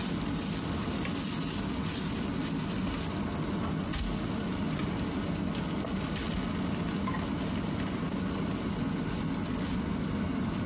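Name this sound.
chopping and frying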